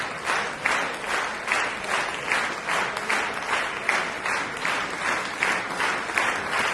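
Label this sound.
audience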